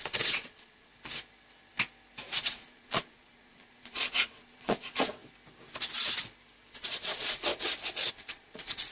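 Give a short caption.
Knife blade cutting along a fish fillet on a plastic cutting board: scattered light clicks and taps.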